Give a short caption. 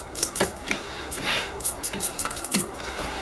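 Grooming shears snipping through a toy poodle's coat in quick, irregular snips.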